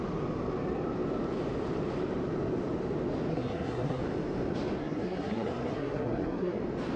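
R32 subway train running along the far track through the station, a steady loud rumble of wheels on rail with a few light clacks in the second half.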